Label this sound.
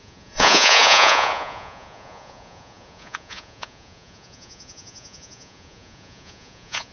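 pistol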